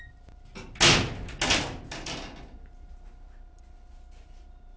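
A heavy hinged panel on a homemade steel airsoft fort banging shut twice, about two thirds of a second apart, each bang followed by a rattle that dies away over about a second.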